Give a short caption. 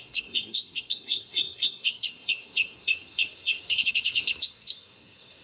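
A caged decoy kutilang sutra bulbul and wild birds calling back and forth in several runs of rapid, high, short chirps.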